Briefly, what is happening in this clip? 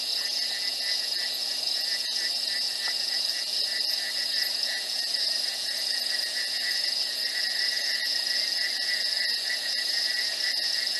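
Night insect chorus.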